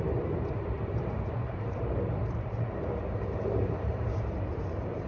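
A steady low rumble of a vehicle.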